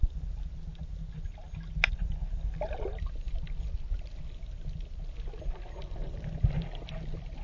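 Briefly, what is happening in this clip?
Sea water heard by a camera held at and under the surface: a steady low, muffled rumble of moving water with scattered sharp clicks and gurgles.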